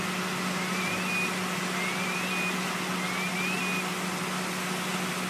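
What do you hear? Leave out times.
An engine running steadily with a deep hum, under a steady hiss.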